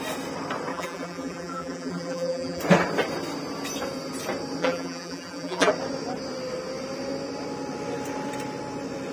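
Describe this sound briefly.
JCB 3DX backhoe loader working, its diesel engine running at a steady pitch, with several sharp knocks and clanks from the bucket and linkage as it digs and dumps soil.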